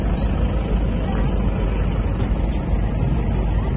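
Wind rumbling on the microphone: a steady low noise with no distinct tones.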